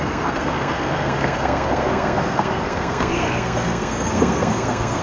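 Steady street traffic noise heard from a moving bicycle riding among a group of cyclists, with a faint low hum of a motor vehicle through the middle.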